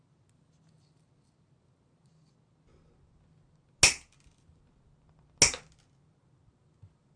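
Needle-nose pliers' side cutter snipping through a thin metal pin twice, each cut a sharp snap, about a second and a half apart.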